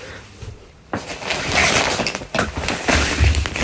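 Clothes rustling as they are handled on a wardrobe rail, starting about a second in, with a few sharp clicks.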